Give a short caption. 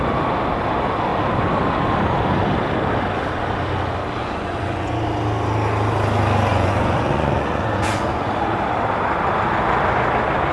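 Busy street traffic: motor vehicles running and passing.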